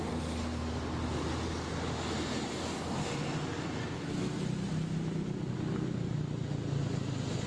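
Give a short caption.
Modern farm tractors and cars driving past in a steady stream: diesel engine noise and tyre noise.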